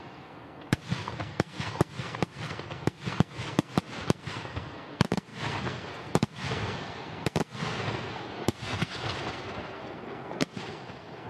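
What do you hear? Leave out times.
Daytime aerial fireworks shells bursting in a dense, continuous barrage.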